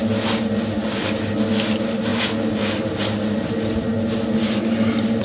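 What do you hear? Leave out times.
Towel rubbing and patting a freshly shaved face and neck dry.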